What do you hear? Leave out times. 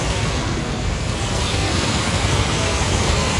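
Waterfall pouring over a rock ledge into a plunge pool.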